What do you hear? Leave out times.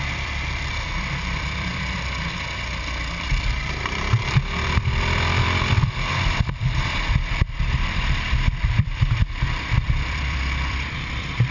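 Modified 196cc GX200-type single-cylinder four-stroke kart engine running hard at racing speed, heard from on board the kart, with gusty wind buffeting on the microphone.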